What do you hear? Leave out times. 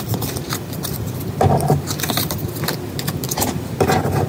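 Photocards being handled, shuffled and set down on a wooden tabletop: quiet rubbing and sliding of card against card and wood, with scattered light taps and clicks as cards are placed.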